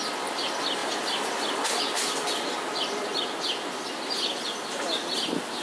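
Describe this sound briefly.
Small birds chirping rapidly and without pause over a steady hum of distant city noise.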